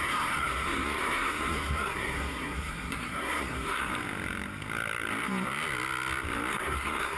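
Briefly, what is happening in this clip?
Honda TRX300EX quad's single-cylinder four-stroke engine at race pace, revving up and dropping back over and over as it is shifted and throttled through the track.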